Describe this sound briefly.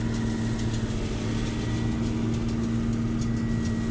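Combine harvester running steadily while harvesting: an even engine and machinery drone with a faint high whine above it.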